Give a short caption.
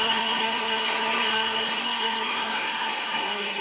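Electric juicer motor running with a steady high whine.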